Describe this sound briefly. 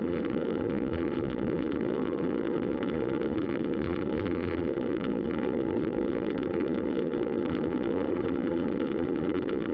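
Steady wind rush on a camera microphone carried along on a road bike ride, loud and unbroken.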